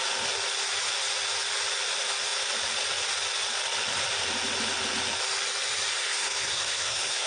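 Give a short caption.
Electric drill running steadily with an abrasive sanding drum in its chuck, grinding the lobe of a camshaft held against it by hand. The lobe's top is being shaved down bit by bit to correct the valve clearance.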